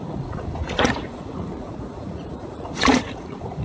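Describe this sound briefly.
Cast net being handled while prawns are sorted from its mesh.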